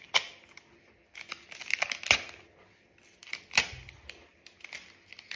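A collectible-card pack being torn open by hand: crinkling and tearing of the wrapper in separate bursts, the sharpest about two seconds in and again near four seconds.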